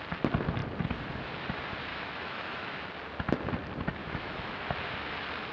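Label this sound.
fireworks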